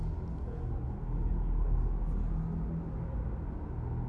Brussels, Rue de Lausanne in a tube, kind of 20 cm diameter from a construction site.